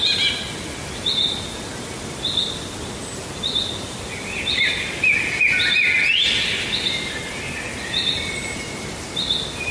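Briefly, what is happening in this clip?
Songbirds singing.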